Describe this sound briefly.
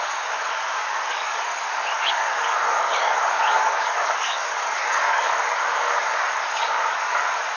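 A steady, high, unbroken insect trill.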